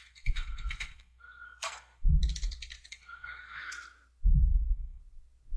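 Computer keyboard typing in short bursts of keystrokes, with a couple of heavier low thuds about two and a half and four and a half seconds in.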